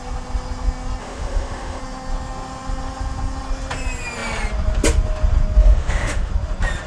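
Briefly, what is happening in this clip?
Cold start of a Lisunov Li-2's ASh-62IR nine-cylinder radial engine.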